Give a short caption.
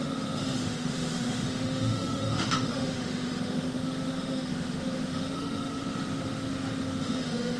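JCB backhoe loader's diesel engine running steadily, its pitch sagging briefly now and then as the hydraulics take load while the backhoe digs. A few sharp knocks of the bucket against earth and stone cut through it.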